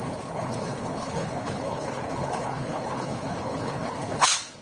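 Steady background noise with a faint hum, then a driver's clubhead striking a teed golf ball about four and a half seconds in: one sharp impact, the loudest sound here.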